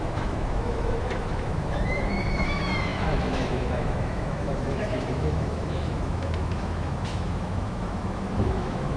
Ascolto il tuo cuore, città. I listen to your heart, city. Several chapters **SCROLL DOWN FOR ALL RECORDINGS** - Afternoon with bell and strange buzz in the time of COVID19 Soundscape
"Afternoon with bell and strange buzz in the time of COVID19" Soundscape
Chapter LIII of Ascolto il tuo cuore, città. I listen to your heart, city.
Wednesday April 22nd 2020. Fixed position on an internal terrace at San Salvario district Turin, forty three days after emergency disposition due to the epidemic of COVID19.
Start at 4:13 p.m. end at 5:09 p.m. duration of recording 55’44”.
Piemonte, Italia